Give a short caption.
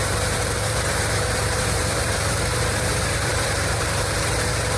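Radial aircraft engine with propeller running steadily on a test stand.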